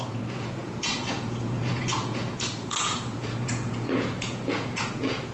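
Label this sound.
chewing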